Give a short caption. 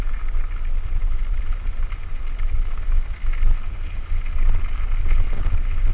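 Steady wind buffeting on the camera microphone with tyre rumble and crunch on gravel as a Cannondale Super V900 mountain bike rolls downhill.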